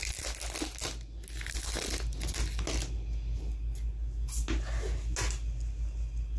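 Foil wrapper of a Pokémon Astral Radiance booster pack crinkling and tearing open for about three seconds, followed by two brief rustles of the foil.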